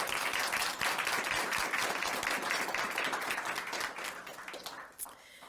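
An audience applauding, many hands clapping together, dying away near the end.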